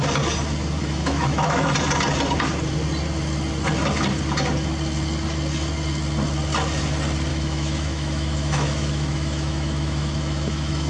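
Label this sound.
excavator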